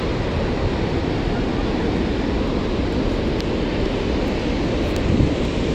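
Steady, loud rushing of wind buffeting the microphone in an open gorge.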